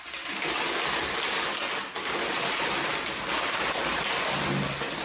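Brown kraft packing paper crinkling and rustling as it is unfolded by hand, with louder crackles now and then.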